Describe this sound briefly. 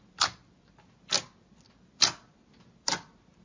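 Thick grey slime squelching and crackling densely as hands knead and squeeze it in a bowl.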